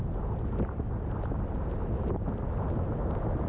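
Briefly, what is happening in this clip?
Steady road and wind noise from a car driving along, low-pitched and even throughout.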